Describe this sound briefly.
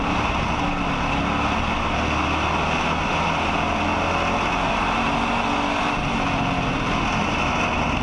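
Street stock race car's engine running hard under racing load, heard from inside the car.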